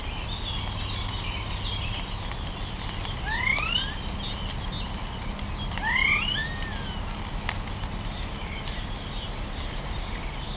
Ellend, Magyarország - Waterdrops from willows with cars passing
listening to waterdrops falling from willow trees in the morning, while two cars are passing by.